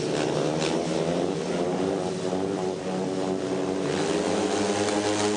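Several 500 cc single-cylinder speedway motorcycle engines revving together at the starting tapes, their pitches wavering up and down; the revs build near the end.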